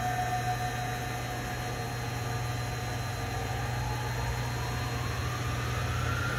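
Hardinge HLV-H-EM lathe spindle running and speeding up on its variable-speed drive: a thin whine holds steady, then rises in pitch from about halfway through as the speed is turned up toward 3,000 rpm. Underneath is the steady hum of the rotary three-phase converter that powers it.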